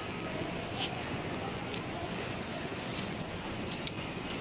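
Crickets chirping in a steady, high-pitched chorus, with a light click about four seconds in.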